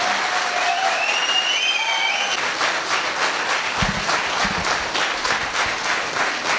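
Theatre audience applauding a curtain call: steady, dense clapping, with a brief high call from the crowd about one and a half seconds in and a few low thumps about three and a half seconds in.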